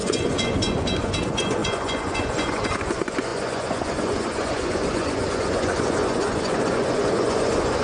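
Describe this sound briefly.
Miniature ride-on train running along its track, its horn sounding one steady note in several blasts, short and long, for a grade crossing.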